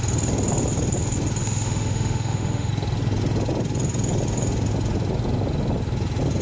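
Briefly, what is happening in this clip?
Motorcycle engine of a motorized tricycle running steadily while under way, heard from inside the open sidecar as a constant low drone.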